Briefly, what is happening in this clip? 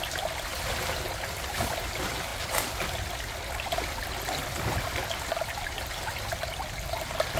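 Steady trickling water, an even hiss with many scattered sharp drip-like ticks.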